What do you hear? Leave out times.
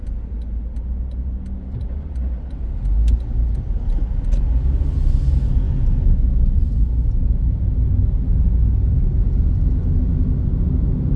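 A car driving, heard from inside the cabin.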